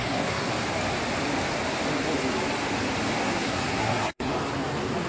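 River water rushing over boulders in shallow rapids: a loud, steady rush of noise, cut off for an instant about four seconds in.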